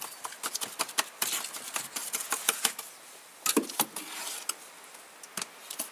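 Bricklaying: a steel trowel scraping and tapping on bricks and mortar. Irregular clicks and taps, with a louder knock about three and a half seconds in.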